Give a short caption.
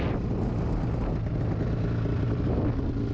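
Snowmobile engine idling steadily.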